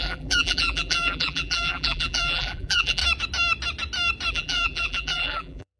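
Cockatiel calling in a quick run of short, squawky chirps, about three or four a second, each call bending in pitch. It stops about five and a half seconds in, and a steady low hum follows.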